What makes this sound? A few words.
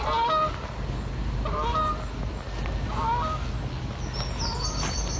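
goose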